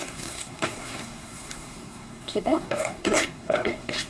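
Thick basbousa batter being emptied from a bowl into a greased round metal baking pan: soft scraping and a click, then a few sharp knocks near the end as the dense mixture drops in and the bowl meets the pan.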